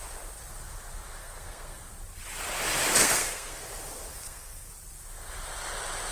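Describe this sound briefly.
Small, gentle waves washing up onto a sandy beach.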